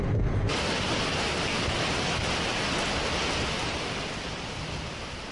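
Heavy monsoon rain hissing steadily, slowly fading toward the end, with a few low thumps in the first half second.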